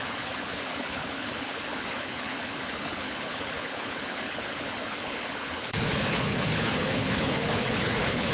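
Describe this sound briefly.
Running water throughout, with no tones or rhythm. Most of it is a small stream splashing steadily over low rock steps.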